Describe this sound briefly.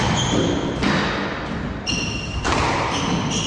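Squash rally: the ball struck by rackets and slapping against the walls, with sharp thuds at irregular intervals.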